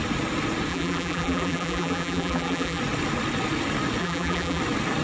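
Water in a stainless steel saucepan just below the boil: a steady rushing hiss with a fine crackle, made by water vapour bubbles forming on the hot pan bottom and collapsing as they rise into cooler water.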